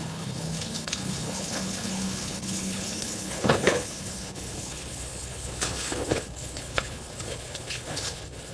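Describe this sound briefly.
Bay leaves sizzling in hot cooking oil in a pan: a steady high hiss with scattered pops and crackles.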